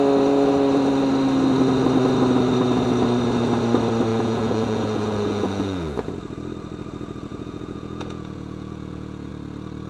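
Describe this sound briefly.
BMW K1200R motorcycle's inline-four engine under way.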